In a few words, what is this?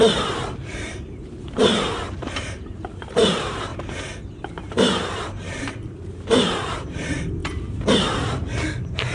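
breathing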